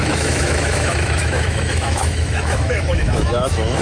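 An engine running steadily with a low, even rumble, with faint voices talking in the background.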